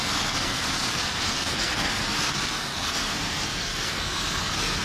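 Wind of a close tornado rushing steadily, a dense noise without breaks.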